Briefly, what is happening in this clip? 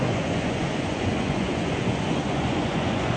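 Rushing creek water pouring over rocks and small cascades in a rock canyon: a steady, unbroken rush of whitewater.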